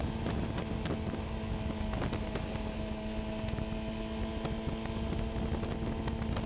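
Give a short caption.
VW Fun Cup race car engine heard onboard, held at a steady high speed.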